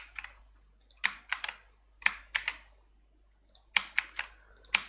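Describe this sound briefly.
Computer keyboard keys clicking in about five short bursts of quick keystrokes, with brief pauses between the bursts.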